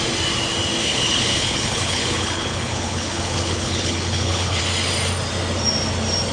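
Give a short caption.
UTA FrontRunner commuter train pulling in behind an MPI MP36PH-3C diesel locomotive: a steady low engine drone under the rumble of the double-deck cars rolling past, with thin high wheel squeals.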